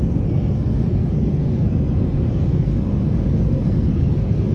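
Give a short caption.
Steady jet engine and airflow noise heard from inside an airliner cabin in flight: an even, constant low rumble with a faint steady hum above it.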